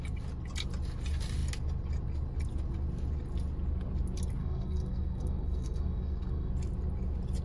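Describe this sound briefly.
Close-up eating sounds: chewing and slurping chow mein noodles, with a plastic fork clicking and scraping in a foam takeout box, in short clusters over a steady low hum of the car's cabin.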